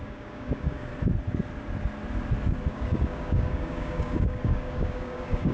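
Corded electric hair clipper running with a steady hum while it cuts hair at the temple, with irregular low thumps.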